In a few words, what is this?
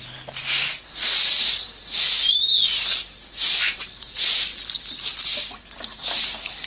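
broom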